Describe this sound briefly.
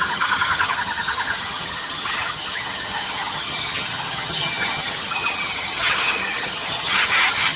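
Jungle ambience of birds calling.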